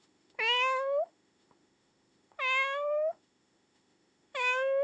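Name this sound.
cat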